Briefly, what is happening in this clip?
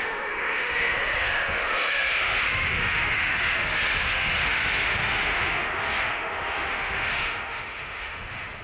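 Kingtech K85 G4 turbine of a Hangar9 MB-339 model jet whining in flight, its pitch sweeping down and up again as the plane makes passes.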